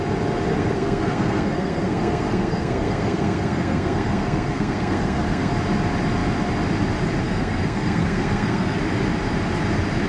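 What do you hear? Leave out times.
Steady roar of a Boeing 787-8's jet engines and airflow heard inside the cabin as the airliner climbs after takeoff.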